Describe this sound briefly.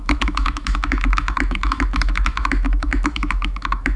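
Fast, continuous typing on a GMMK TKL mechanical keyboard with Gateron Yellow linear switches lubed with Tribosys 3204, PBT doubleshot keycaps and clipped, lubed Cherry stabilizers, at about 60 words a minute.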